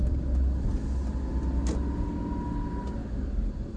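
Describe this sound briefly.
Car driving, heard from inside the cabin.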